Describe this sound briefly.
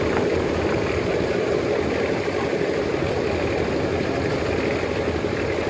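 Hyundai 220LC crawler excavator's diesel engine running steadily under load as the machine digs soil and swings its boom.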